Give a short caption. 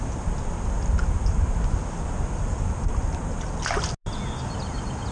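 Low rumble of wind and water sloshing around a fishing kayak, broken by a few short, sharp clicks and knocks of handling.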